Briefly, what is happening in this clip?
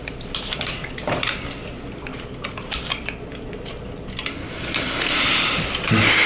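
Spoons clicking and scraping against small plastic cups of rice pudding while two people eat.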